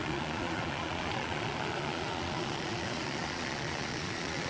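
Large multi-jet fountain, many water jets falling and splashing into its pool: a steady rush of water.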